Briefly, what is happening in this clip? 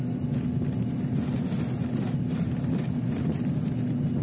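Jet airliner engines heard from inside the cabin at takeoff power.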